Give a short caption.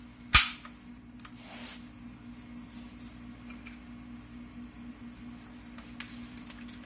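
Sharp clicks and snaps of an IWI X95 rifle being taken apart by hand: takedown pins pushed through the receiver and polymer handguard rail covers unclipped.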